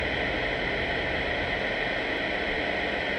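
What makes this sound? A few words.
white noise machine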